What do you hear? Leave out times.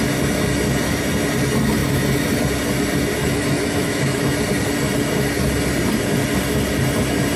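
Bambu Lab 3D printer running a print: a steady whir of cooling fans and motors as the toolhead moves over the build plate.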